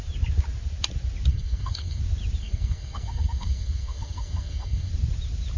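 Young chickens peeping and clucking in short, scattered chirps, with a quicker run of soft notes in the middle. One sharp click comes about a second in, over a steady low rumble.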